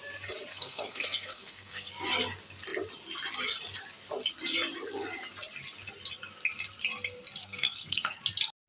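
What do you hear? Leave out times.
Tap water running and splashing as something is rinsed by hand, with irregular small knocks and clinks.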